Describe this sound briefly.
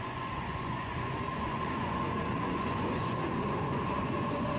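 JR E657 series limited-express electric train pulling out along the platform.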